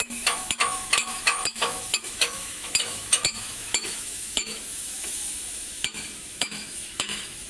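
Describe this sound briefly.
Irregular sharp clicks and knocks, metal on metal, over a steady hiss, from work on a boom truck's hydraulic cylinder mounting.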